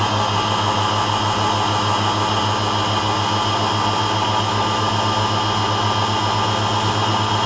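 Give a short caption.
Small metal lathe motor starting up.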